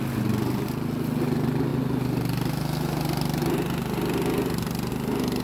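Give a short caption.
Eurosystem walk-behind flail mower running steadily under load, its petrol engine holding a constant speed as it cuts through tall grass.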